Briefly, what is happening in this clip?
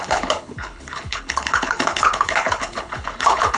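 A spoon beating eggs in a bowl, clicking against the bowl in quick, even strokes.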